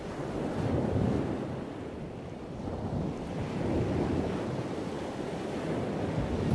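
Sea surf washing on a beach, with wind on the microphone; the rushing noise fades in, then swells and eases twice.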